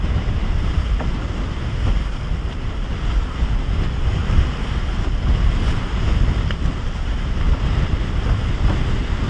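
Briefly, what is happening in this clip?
Steady wind noise buffeting the microphone, with water rushing past a windsurf raceboard sailing fast in a 4–6 Beaufort wind.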